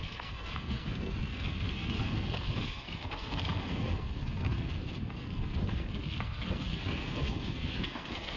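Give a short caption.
Mountain bike descending a leaf-covered dirt trail: tyres rolling and crackling through dry leaves and the bike rattling over rough ground, with wind buffeting the action-camera microphone.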